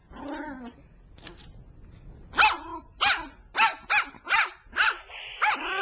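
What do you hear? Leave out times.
Small long-haired dog growling.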